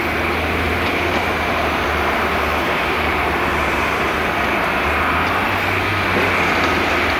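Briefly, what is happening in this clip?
Boeing 787-8 Dreamliner's twin turbofan engines running at taxi power.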